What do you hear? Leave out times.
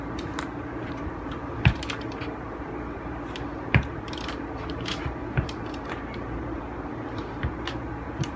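Nike Huarache sneakers stepping and shifting on a hard floor close to the microphone: scattered soft thumps and taps.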